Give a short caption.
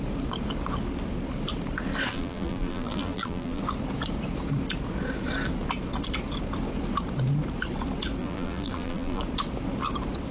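Close-miked eating by hand: wet mouth clicks, smacking and sucking while chewing spicy chicken.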